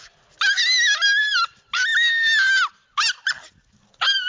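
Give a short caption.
Jagdterrier (German hunting terrier) yelping over and over while it jumps about in play.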